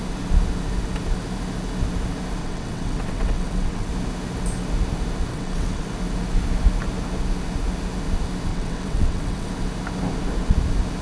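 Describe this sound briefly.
A steady low machine hum with an uneven rumble beneath it.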